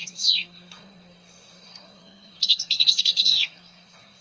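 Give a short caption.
European goldfinch singing: long runs of fast, liquid twittering.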